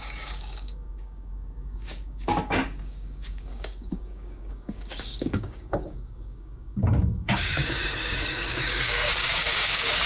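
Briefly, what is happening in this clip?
Kitchen tap running water over mung beans in a metal mesh strainer, rinsing them into a bowl in a steel sink.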